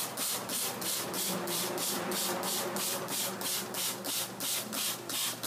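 Plastic trigger spray bottle pumped over and over, spraying water onto a heap of wet sand. It makes faint, quick hissing squirts, about three a second.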